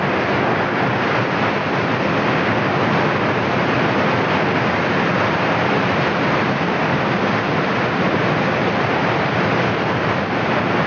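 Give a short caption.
Cumbre Vieja volcano erupting.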